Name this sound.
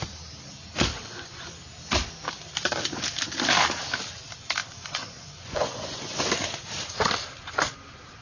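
knocks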